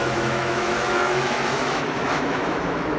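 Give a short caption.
Monster truck's supercharged V8 engine running and revving as the truck drives on the dirt arena floor.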